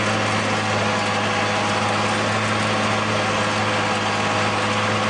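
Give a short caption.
Steady drone of a John Deere 8100 tractor's six-cylinder diesel engine working at even revs while mowing hay with a John Deere 946 discbine, heard from inside the cab.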